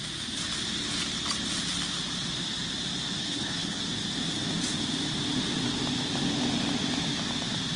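Steady outdoor background: a low rumble like a distant engine, under a steady high hiss or buzz, with a faint click about one and a half seconds in.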